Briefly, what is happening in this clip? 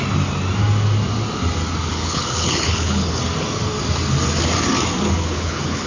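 Scalextric slot cars racing on a routed track: the whine of their small electric motors, with cars sweeping past close by several times, each pass a brief surge.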